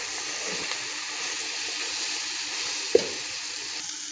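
Okra, onions and tomatoes sizzling steadily in a metal pot as they are stir-fried with a slotted spatula, with a single knock of the spatula against the pot about three seconds in.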